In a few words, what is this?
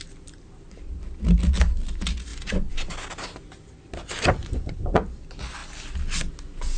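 magazine page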